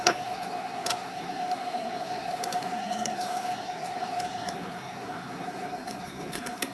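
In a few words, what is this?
gearbox parts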